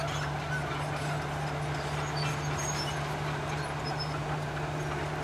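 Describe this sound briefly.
Komatsu crawler bulldozer running steadily under load as it pushes dirt, with a constant low engine hum and scattered faint high squeaks.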